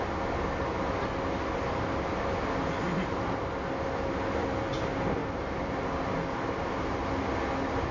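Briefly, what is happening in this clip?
JR East E235 series 1000 electric train running at speed, heard inside the passenger car: a steady rumble of wheels on rail, with the whine of its Mitsubishi full-SiC VVVF inverter-driven traction motors.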